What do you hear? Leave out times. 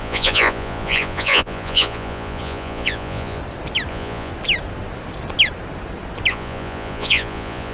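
Birds calling.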